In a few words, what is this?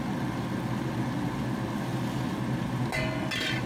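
pan lid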